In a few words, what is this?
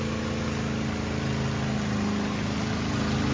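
truck engine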